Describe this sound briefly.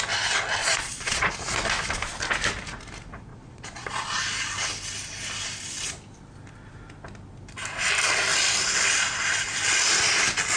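A sheet of paper being sliced against the edge of a steel arming sword: a dry rasping, crackling paper noise in several passes.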